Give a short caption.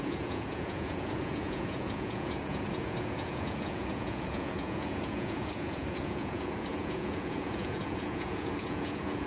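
Bacon slices and burger buns sizzling on a flat-top griddle: a steady crackling hiss with a low hum underneath.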